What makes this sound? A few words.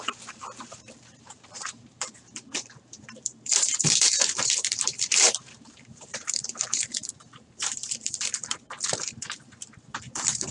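foil wrapper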